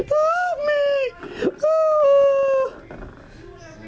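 A child's high-pitched voice making two long, drawn-out wailing cries without words, with a couple of short knocks; the last second is quieter.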